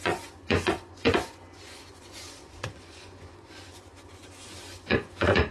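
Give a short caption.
Paper towel rubbing over a ceramic-coated grill plate, wiping off grease.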